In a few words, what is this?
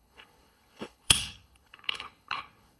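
hammer and punch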